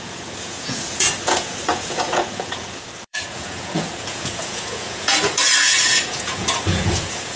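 Scattered light clinks and knocks of small hard objects, with a short rustling burst about five and a half seconds in.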